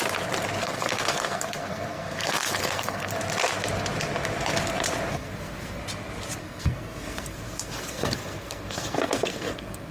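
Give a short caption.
Plastic food packaging crinkling and packets and boxes being handled and set down with light knocks, in several bursts with quieter stretches between.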